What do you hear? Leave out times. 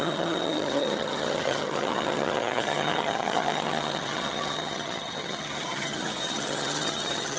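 Loud, steady noise of a passing vehicle.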